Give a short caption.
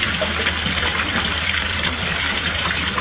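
Water pouring steadily over the lip of a small garden fountain, a constant gushing splash.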